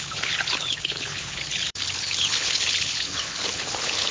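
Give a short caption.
Water poured from a plastic scoop over a raw pork liver in a bamboo basket, splashing and trickling as the liver is rinsed by hand.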